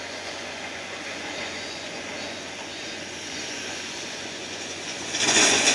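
Jet engines of a Boeing 787 airliner rolling on the runway: a steady distant engine noise that, about four and a half seconds in, suddenly swells much louder.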